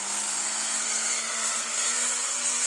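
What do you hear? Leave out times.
Chevrolet Silverado's Duramax turbodiesel V8 at full throttle under heavy load, dragging a pulling sled: a loud, steady drone that holds its pitch.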